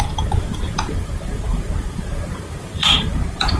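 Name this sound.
stylus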